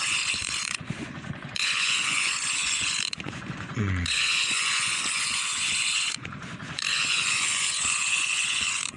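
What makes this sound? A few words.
fishing reel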